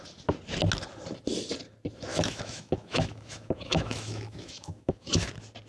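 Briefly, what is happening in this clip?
A knife whittling a point on a wooden stick.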